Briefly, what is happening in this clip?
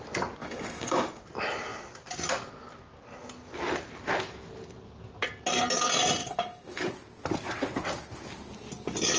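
Hydraulic floor jack being positioned and pumped under a car: scattered metallic clinks and clanks.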